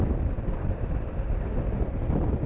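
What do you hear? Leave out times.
Steady wind rush on the microphone over the running flat-twin engine of a BMW R 1200 GS motorcycle, ridden at road speed.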